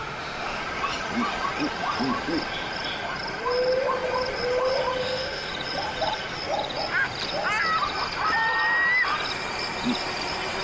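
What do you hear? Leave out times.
Wildlife ambience of many small animal calls: short chirps and gliding whistles over a steady high trill.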